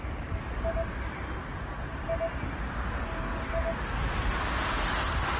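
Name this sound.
waxwing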